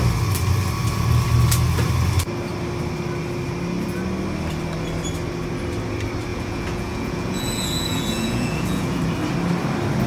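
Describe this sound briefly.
Busy kitchen noise with a low hum and a few sharp utensil clicks.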